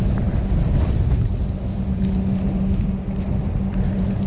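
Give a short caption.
A car driving: steady low road and engine rumble with a constant hum under it.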